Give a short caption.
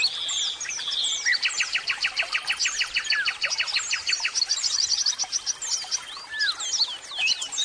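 Many kinds of songbirds singing at once, a dense mix of overlapping whistles, chirps and chattering trills.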